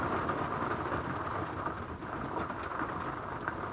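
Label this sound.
rain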